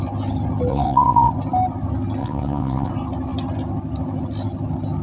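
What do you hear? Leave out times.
Small boat's motor running steadily with an even low hum.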